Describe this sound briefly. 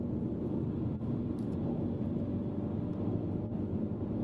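Steady engine and tyre noise heard inside a car's cabin while cruising on a motorway, with a low, even hum.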